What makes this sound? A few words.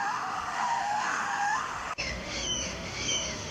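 water bird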